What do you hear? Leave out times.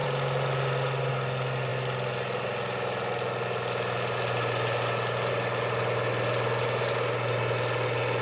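A farm stock pulling tractor's diesel engine runs hard and steadily under load as it drags a weight-transfer sled, putting out black exhaust smoke.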